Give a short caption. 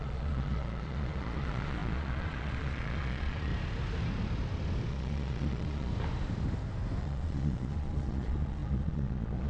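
Steady wind rumble on the microphone with road and traffic noise from a vehicle moving along a city street.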